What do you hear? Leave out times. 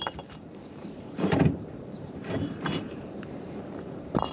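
Red clay bricks being unloaded from a pickup's bed and tossed onto a pile on the ground: irregular hard clunks and clinks of brick on brick, about twenty of them, some loud.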